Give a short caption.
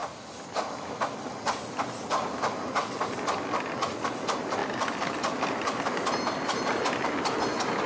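Miniature steam locomotive and train drawing away and running.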